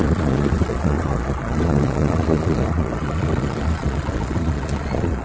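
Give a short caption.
Mahindra farm tractor's diesel engine idling steadily.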